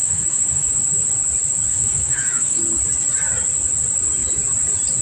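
Insects buzzing steadily at a single high pitch, with a low outdoor rumble beneath. There are a few faint chirps in the middle and one short sharp click near the end.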